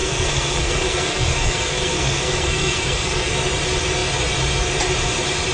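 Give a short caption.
Glassworking bench torch burning steadily, a continuous even hiss, while a glass piece is worked in the flame.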